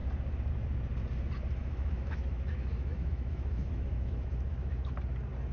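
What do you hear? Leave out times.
Sportfishing boat's engine running as a steady low drone, with a few faint clicks over it.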